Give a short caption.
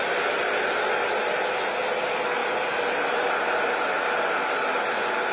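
Loud, steady whir of a liquid-cooled Antminer ASIC mining installation running: the miners' power supplies and cooling equipment, with a faint hum under the rush.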